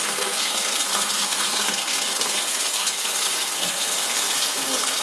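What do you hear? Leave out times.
Kitchen faucet running a steady stream into a stainless steel sink, the water splashing over a small puppy and the hands rinsing it.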